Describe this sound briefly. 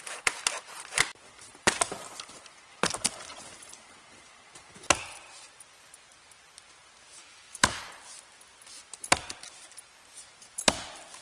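Axe chopping into a log.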